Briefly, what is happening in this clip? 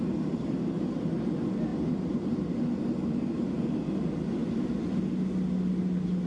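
Cabin noise of a Boeing 737-700 taxiing, its CFM56-7B turbofans running at low taxi power under a steady rush of air and rumble.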